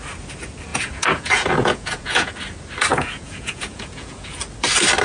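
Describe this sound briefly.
Pages of a large picture book being turned by hand.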